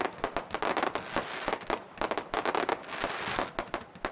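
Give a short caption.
Consumer (F2) firework battery firing: a dense run of sharp pops and crackle.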